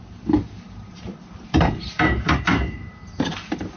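A long metal wall-mount bar knocking and clattering against a wooden board as it is fitted into the board's groove: about eight sharp knocks, a few of them with a brief metallic ring.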